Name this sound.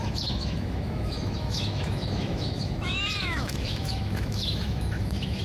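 cat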